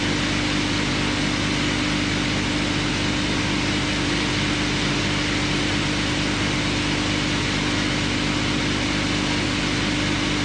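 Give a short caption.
Air compressor running steadily with a constant hum while airing up a semi truck drive tire toward about 100 psi.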